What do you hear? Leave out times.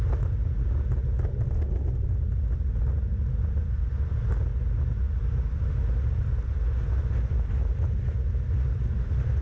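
Loud, steady rumble of wind buffeting the camera's microphone on a road bike descending at about 60 km/h.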